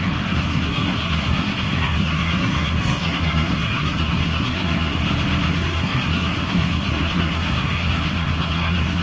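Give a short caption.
Heavy diesel wheel loader with a snowblower head running steadily while blowing a snowbank into a dump truck alongside.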